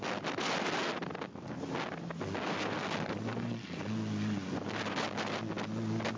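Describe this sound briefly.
Race car engine heard from inside the cabin during a lap, its pitch rising under acceleration and dropping briefly several times as the throttle is lifted for the bends, with wind buffeting the microphone.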